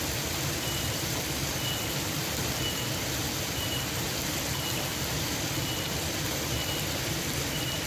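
Spice paste frying in hot oil: a steady crackling hiss. A short, high beep-like chirp repeats about once a second, and the sound drops out for an instant near the end.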